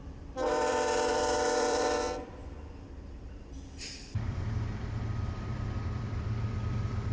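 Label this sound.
freight train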